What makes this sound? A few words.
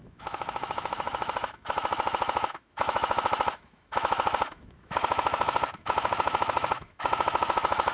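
airsoft gun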